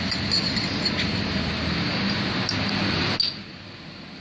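Light metallic clinks of steel engine parts being handled, a toothed gear among them, ending in one sharp metal click a little over three seconds in, over a steady low background noise that drops away after the click.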